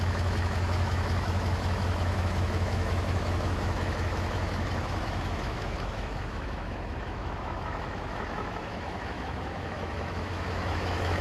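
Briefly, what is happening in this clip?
Mercedes-Benz 2629 K tipper's V8 diesel engine idling steadily, heard close up at the open engine bay.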